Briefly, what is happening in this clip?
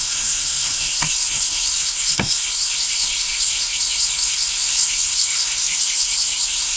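Steady high chirring of insects with a fast, even pulsing.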